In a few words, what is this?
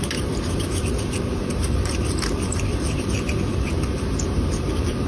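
spatula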